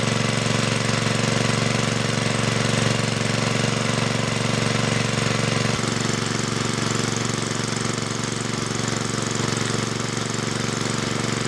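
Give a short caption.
A small engine running steadily with a fast knocking beat.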